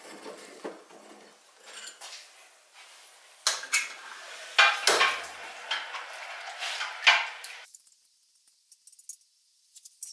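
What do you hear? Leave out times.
Metal clinking and clattering of steel tongs against the blade and an electric heat-treat oven as a hot knife blade is handled for an oil quench.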